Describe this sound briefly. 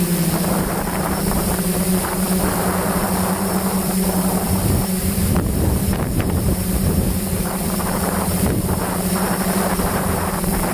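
Multirotor drone's motors and propellers humming steadily while it hovers and slowly turns, with wind noise on the microphone.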